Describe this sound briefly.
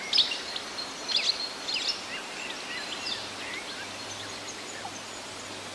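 Shallow forest stream flowing steadily over rocks, with several songbirds chirping and singing over it.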